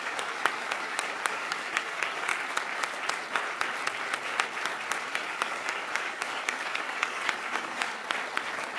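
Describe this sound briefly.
Large audience applauding steadily: many hands clapping in a dense patter.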